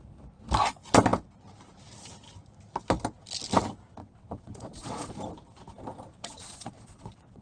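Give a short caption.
Plastic outer sheath being peeled by hand off a steel-wire-braided cable, the metal braid rattling and scraping in irregular bursts.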